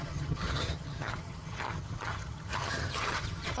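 Footsteps on gravel, about two steps a second, over a low steady rumble.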